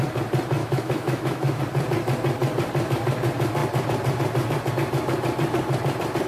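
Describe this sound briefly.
CNY E960 portable embroidery machine running an embroidery design, its needle stitching at a steady fast rate.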